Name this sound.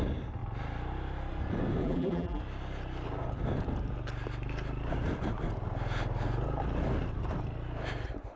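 motorcycle engine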